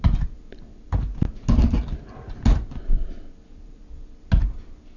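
Typing on a computer keyboard: about ten separate keystrokes at an irregular, hunt-and-peck pace.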